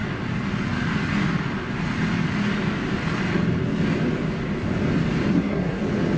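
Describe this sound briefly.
A long tube swung round and round overhead, giving a continuous low rumbling whoosh that swells with each swing.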